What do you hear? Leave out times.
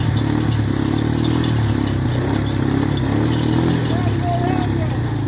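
ATV engine running steadily while the quad sits high-centred in a muddy rut.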